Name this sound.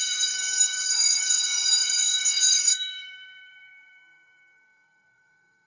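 bell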